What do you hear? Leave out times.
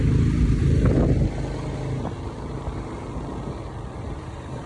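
Motorbike engine and wind noise heard from the pillion while riding.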